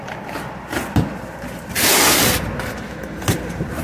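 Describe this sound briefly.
A box cutter slitting open a taped cardboard box.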